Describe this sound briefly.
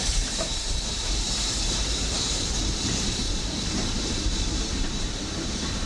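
Steam locomotive working, with a loud steady hiss of steam.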